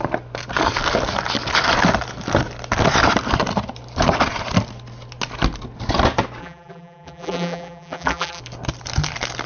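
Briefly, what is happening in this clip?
Trading card packs' foil wrappers being torn open and crinkled, with cards rustling as they are handled: a dense, irregular run of crackles and rustles with a few sharper clicks.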